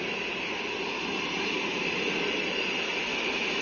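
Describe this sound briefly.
Ukrainian sleeping-car coaches of the Kiev Express rolling past at speed.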